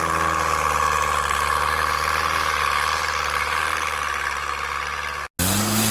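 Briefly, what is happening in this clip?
UAZ-469 off-roader's engine pulling steadily through deep snow, growing louder as it comes closer.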